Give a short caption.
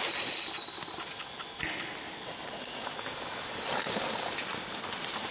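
Night insect chorus: a steady, high-pitched continuous trilling.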